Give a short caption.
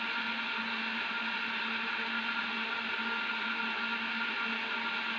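Electric countertop blender running steadily at constant speed, whipping eggs with oil for cake batter, with an even motor whine.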